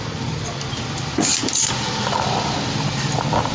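Steady low engine-like rumble with a few sharp clicks and taps about one to one and a half seconds in as the TV's circuit board is handled.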